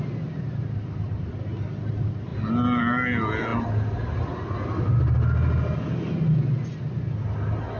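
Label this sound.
truck engine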